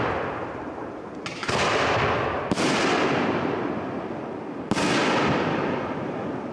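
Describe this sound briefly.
Professional fireworks display: aerial shells bursting one after another, each sudden bang trailing off in an echo.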